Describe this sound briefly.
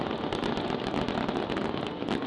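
Aerial fireworks bursting overhead.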